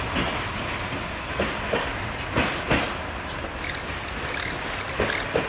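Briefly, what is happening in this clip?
Passenger railcar pulling away, its wheels clacking irregularly over rail joints and points above a low running rumble.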